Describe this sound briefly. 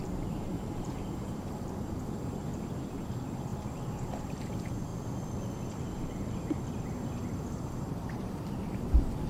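Steady outdoor background noise, a rustling hiss.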